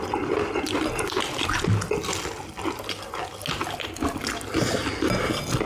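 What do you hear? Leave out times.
Close-up eating sounds of fried chicken drumsticks: crispy coating crunching and wet chewing. Irregular crackles and clicks keep coming without a break.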